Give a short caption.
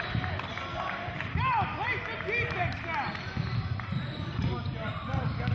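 Basketball game play on a hardwood gym floor: a ball dribbling and bouncing in repeated thuds, mixed with players' and spectators' indistinct voices in a large hall.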